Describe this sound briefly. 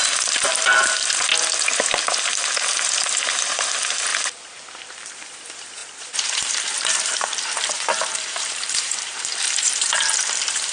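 Battered chicken legs deep-frying in hot oil in a metal wok.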